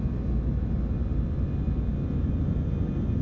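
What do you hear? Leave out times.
Airbus A320 jet engines at takeoff power, heard from inside the cabin. A loud, steady rumble with several whining tones above it continues as the airliner rolls down the runway, lifts off and climbs away.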